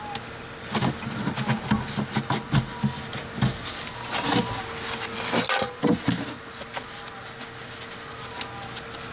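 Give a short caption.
Leather-gloved hands working at a 12-volt deep-cycle battery's terminal to take off the negative lead: scattered clicks, taps and rustles.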